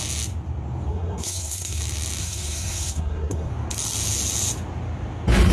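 MIG welder arc hissing and crackling in three short runs as the new exhaust tip is welded on. Near the end a loud, deep exhaust rumble from the Silverado's 5.3 V8 running through its new Flowmaster 40 series muffler comes in suddenly.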